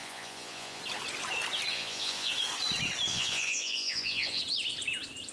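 Birds chirping: a quick run of short, high notes, each sliding downward, over a faint steady outdoor hiss.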